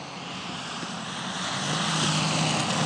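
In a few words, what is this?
model airplane engines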